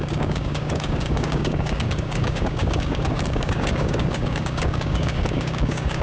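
Horse's hooves clattering on an asphalt road in a quick, steady clip-clop as it pulls a two-wheeled cart at speed, over a steady low hum.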